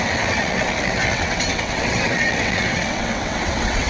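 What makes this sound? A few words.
train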